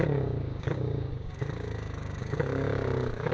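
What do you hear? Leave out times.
Motorized bicycle ('sleep engine') powered by a small motorcycle engine, heard from the rider's seat.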